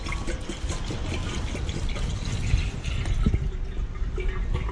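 Water poured from a plastic bottle into an enamel kettle, splashing and gurgling as the kettle fills, over a low rumble.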